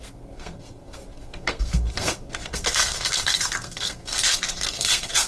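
Trading cards being flicked through one by one, a run of light clicks. From about three seconds in, the shiny wrapper of a Panini Donruss basketball pack crinkles and tears as it is opened.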